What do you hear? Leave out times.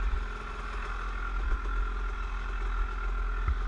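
Off-road dirt bike engine heard from the rider's own bike, running steadily at low speed along a muddy track.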